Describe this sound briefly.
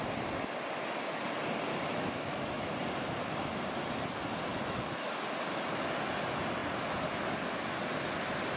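Ocean surf: waves breaking and washing onto a beach, a continuous rush of water noise.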